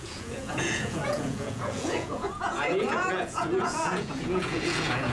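People talking in a large room, several voices at once with no clear words.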